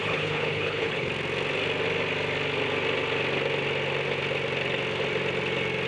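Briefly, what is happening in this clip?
Case 1816 skid steer loader's engine running steadily while the machine drives about and works its loader bucket.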